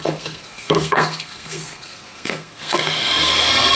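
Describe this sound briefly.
A few sharp wooden knocks and clatters.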